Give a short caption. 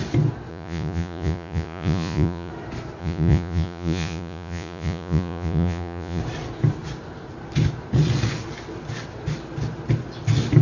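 Hands pressing and patting a slice of Spam into panko breadcrumbs on a wooden plate: irregular soft thumps with crumbly rustling and crackle.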